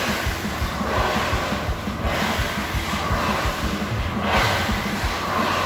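A flat-bladed hand tool scraped through a wet brown coating spread on bare hardwood floorboards, in repeated hissing strokes about two seconds apart.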